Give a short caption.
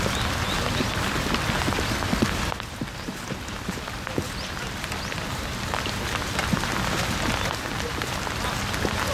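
Steady rain, with many sharp ticks of single drops.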